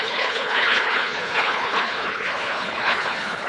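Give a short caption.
Miniature jet turbine of a radio-controlled de Havilland Vampire model in flight, making passes with a whooshing sound that swells and fades.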